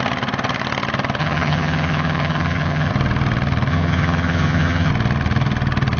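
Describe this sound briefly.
Single-cylinder diesel engine of a Kubota ZT155 walking tractor running under heavy load as it hauls a trailer of rice sacks through deep mud, its note rising and falling as it labours.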